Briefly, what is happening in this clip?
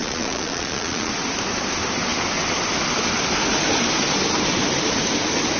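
Hill stream rushing over rocks in a small cascade.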